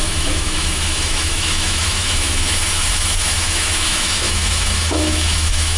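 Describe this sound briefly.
Chopped vegetables and paneer cubes sizzling gently on a hot iron tawa while a spatula stirs them, scraping and knocking against the pan now and then.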